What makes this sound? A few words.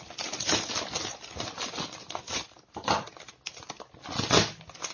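plastic bag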